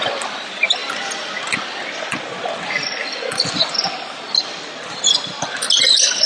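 Basketball game sounds in a gym: scattered faint sneaker squeaks and knocks. About six seconds in, play picks up with louder squeaks and a ball bouncing.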